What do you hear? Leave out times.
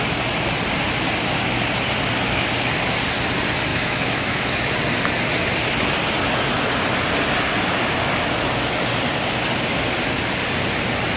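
Steady, even rushing background noise of the glasshouse conservatory with a faint low hum underneath, unchanging throughout.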